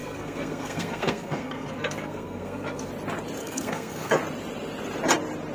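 Steady diesel engine drone of a JCB backhoe loader and tractors running at a work site. Several sharp knocks and clanks come from the backhoe's bucket and arm as it empties soil into a tractor trailer and swings back to dig, the two loudest about four and five seconds in.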